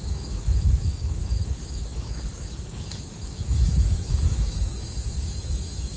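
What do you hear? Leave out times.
Steady high-pitched chorus of night insects such as crickets, with a few low thumps.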